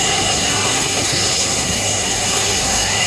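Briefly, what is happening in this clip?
Richpeace computerized quilting machine running, its sewing head stitching at speed with a steady, fast mechanical chatter and hum as the gantry carries it across the fabric.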